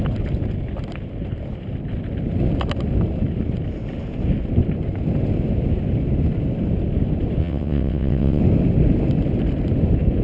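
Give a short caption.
Mountain bike rolling fast over a rocky dirt trail: a steady low rumble of tyre noise and wind on the microphone, broken by sharp rattles and knocks as the bike hits stones.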